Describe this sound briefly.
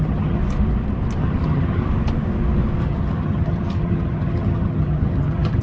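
MAN TGX truck's engine and road noise heard from inside the cab while cruising.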